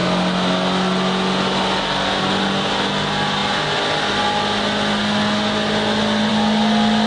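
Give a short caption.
Fiat Grande Punto 1.2 8V four-cylinder petrol engine accelerating under load on a chassis dynamometer during a power run. It revs in one gear from about 2,400 to about 6,400 rpm, its pitch rising steadily.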